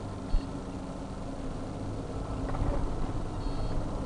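Car driving, with a steady low engine and road hum picked up by a dashcam microphone inside the car. Two short high beeps sound, about half a second in and near the end.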